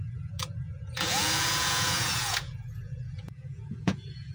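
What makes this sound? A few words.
cordless drill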